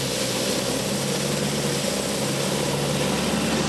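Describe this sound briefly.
Street traffic at a city intersection.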